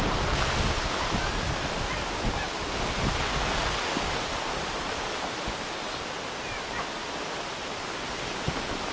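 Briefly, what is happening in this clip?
Strong wind gusting over the microphone.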